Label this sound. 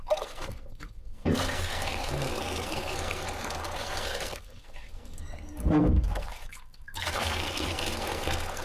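water tap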